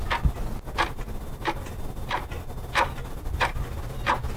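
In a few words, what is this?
clock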